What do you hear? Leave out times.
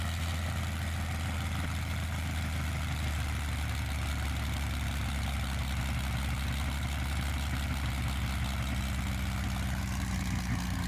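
Rolls-Royce Merlin V12 aero engine running at idle on a display stand, spinning its propeller, with a steady low beat.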